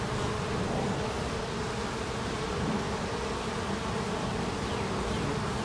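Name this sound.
honeybees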